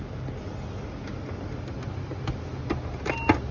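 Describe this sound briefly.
Steady low hum of a running vehicle, with scattered light clicks.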